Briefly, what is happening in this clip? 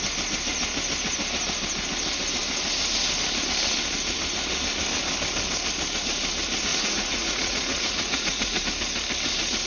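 Bell 205A-1 helicopter running on the ground with its main and tail rotors turning: the Lycoming T53 turboshaft's steady, loud hiss and whine over a fast, even beat from the rotor blades.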